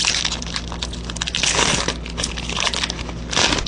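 Trading-card pack wrapper being torn open and crinkled by hand, in a few short crinkly bursts.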